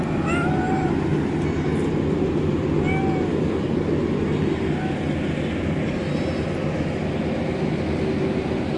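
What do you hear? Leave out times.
Tabby cat meowing for food.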